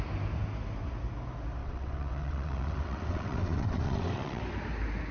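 Car engine running steadily, with a brief swell in loudness about three and a half seconds in.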